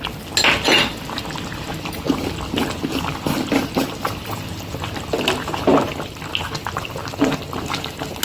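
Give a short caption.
Crab and tamarind curry simmering in a metal kadai, with a steady low bubbling.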